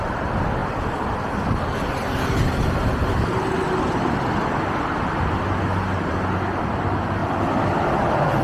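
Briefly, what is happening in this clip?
Road traffic on a multi-lane road, vehicles passing one after another.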